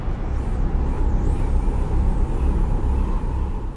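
Steady low rumbling noise with a faint, thin high whine that wavers during the first second and a half, then holds steady.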